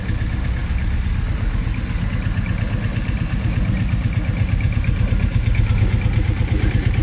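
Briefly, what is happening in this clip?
Marshall single-cylinder two-stroke diesel tractor running as it drives in, with a rapid, even pumping beat.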